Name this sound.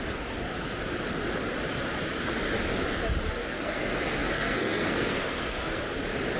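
sea waves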